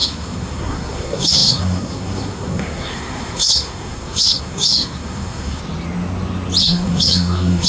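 A small bird chirping: about ten short, high chirps, spaced out at first and coming closer together in the last two seconds, over a faint steady low hum.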